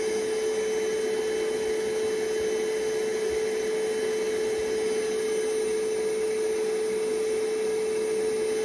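Single-speed cordless shop vacuum in a 3D-printed VacOUT Packout-style housing, running steadily: an even motor hum with a thin high whine above it. It measures about 83 decibels from two feet.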